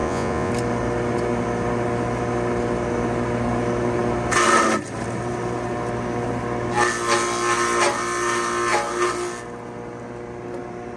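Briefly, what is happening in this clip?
Forage chopper running with a steady machine hum, broken by short loud bursts as elephant grass is fed through and chopped.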